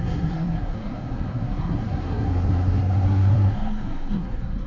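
A vehicle's engine running steadily on the move with a low, even hum. The hum drops off sharply about three and a half seconds in, as when easing off or changing gear.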